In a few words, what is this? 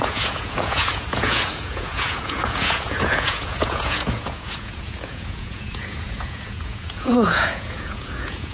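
footsteps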